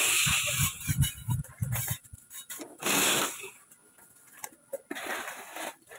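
Cordless drill cutting a hole through a thin sheet-metal rain gutter in short bursts, three times, the loudest about two and a half seconds in.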